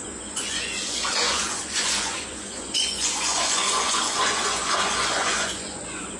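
Water running from the tap of a wall-mounted water purifier into a metal tumbler for a few seconds, stopping about five and a half seconds in, with a couple of clicks from the tap and cup along the way.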